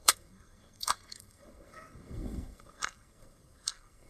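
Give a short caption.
Irregular sharp clicks, taps and low knocks from handling a baitcasting rod and reel aboard a small fishing boat.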